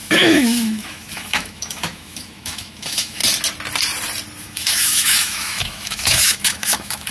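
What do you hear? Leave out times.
Kraft cardstock and small craft tools being handled on a cutting mat and a plastic paper trimmer: scattered light clicks, taps and paper rustling.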